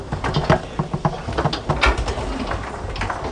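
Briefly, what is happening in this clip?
Foosball table in play: irregular sharp knocks and clacks as the hard ball is struck by the plastic men and the rods are slid and spun, over a low rumble.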